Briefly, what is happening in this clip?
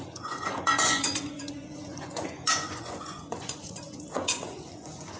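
Hand beating a besan batter in a stainless steel bowl: irregular clinks and taps against the metal bowl.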